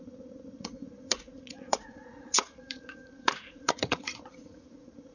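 Hatchet chopping wood on a wooden chopping stump: a string of sharp, irregular cracks as the blade bites and the wood splits, over a steady low hum.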